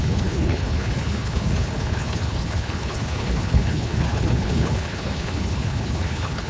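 Steady rain falling, with a low rumble of thunder running underneath it.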